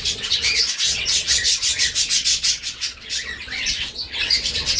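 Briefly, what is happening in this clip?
Flock of budgerigars chattering.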